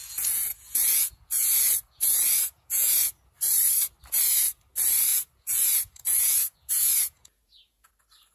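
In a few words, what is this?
spray can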